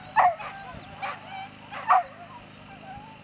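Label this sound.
dog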